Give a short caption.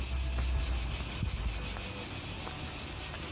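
Insects chirring outdoors in a steady, high-pitched, finely pulsing drone.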